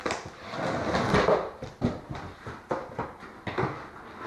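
Cardboard shipping box being opened: the tape along its seam slit, then the flaps and a foam packing sheet pulled back, with scraping, rustling and a few sharp knocks, loudest about one and a half seconds in.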